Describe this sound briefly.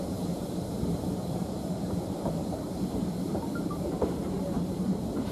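Steam-hauled passenger train running along the line, heard from an open carriage window: a steady rumble and hum from the coaches' wheels on the track, with a few scattered clicks.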